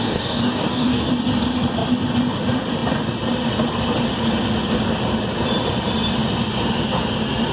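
Two passenger trains running side by side on parallel tracks, heard from aboard one of them: a steady, loud running rumble of wheels on rails, with a constant low hum underneath.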